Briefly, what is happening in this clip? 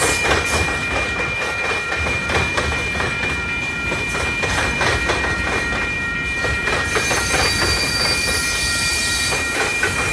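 Freight train of tank cars and hopper cars rolling past at a grade crossing: a steady rumble with the irregular clack of wheels over rail joints. A few steady high tones run through it.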